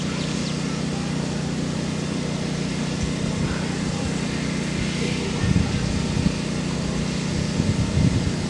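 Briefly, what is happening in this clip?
A steady low mechanical hum, with scattered low thumps and a few faint ticks.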